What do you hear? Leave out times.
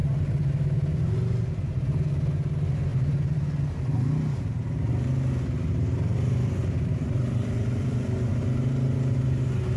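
Polaris RZR side-by-side engines running steadily as the machines wade a flooded mud trail.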